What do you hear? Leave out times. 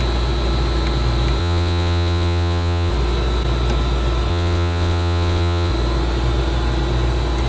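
Steady low mechanical hum of workshop equipment, with a few faint clicks as a gunsmith screwdriver turns the lock bolts in.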